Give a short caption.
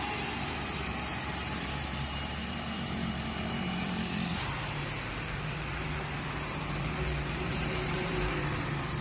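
Busy road traffic with heavy dump trucks and cars driving past close by: the steady run of big diesel truck engines over tyre and road noise.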